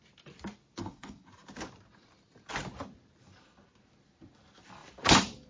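Under-counter refrigerator drawer being pulled open and handled, a series of clicks and knocks, then pushed shut with a loud thud near the end.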